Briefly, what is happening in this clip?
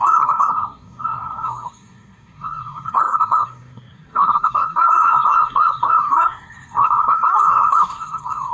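Zebra dove (perkutut) cooing: phrase after phrase of quick staccato notes.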